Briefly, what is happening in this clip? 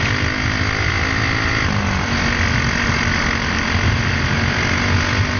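Briggs & Stratton Animal single-cylinder four-stroke kart engine running flat out, heard from on board the kart, its revs climbing slowly along the straights.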